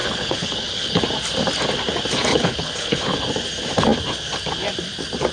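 Irregular rustling and snapping of dry leaves and twigs, with a couple of louder knocks about four seconds in, over a steady high-pitched forest insect drone.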